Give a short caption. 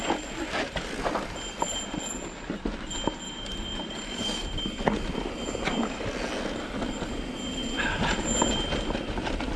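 Electric mountain bike rolling down a dirt singletrack: knobby tyres crunching over dirt and stones, with the chain and frame rattling and clattering over bumps. A thin high whine comes and goes.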